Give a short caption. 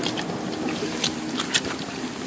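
Small scattered clicks and rustles of a group eating rice and fish by hand off a banana leaf.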